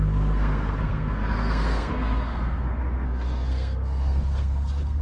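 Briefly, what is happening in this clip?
Bicycle being lifted and handled beside a car, heard through the bike-mounted camera: scraping and a few sharp knocks over a steady low rumble.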